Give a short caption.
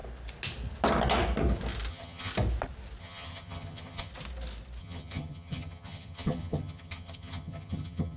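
Peeled willow stakes being gathered upright and tied together by hand.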